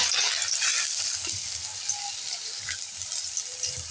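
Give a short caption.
Vegetable strips sizzling in hot oil in a metal kadai while a steel spatula stirs and scrapes them against the pan.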